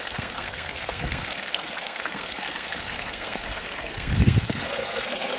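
Water pouring from a pipe spout and trickling down a shallow rocky stream, a steady splashing. A brief low rumble comes a little past three and a half seconds in.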